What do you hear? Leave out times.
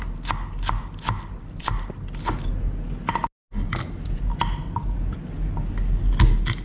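Chef's knife chopping green onion, garlic and ginger on a thick wooden cutting board.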